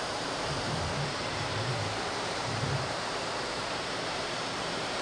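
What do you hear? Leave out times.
Miele vacuum running with a Wessel-Werk RD285 hard-floor nozzle on its wand: a loud, steady rush of suction air, with a low rumble that comes and goes as the nozzle is worked.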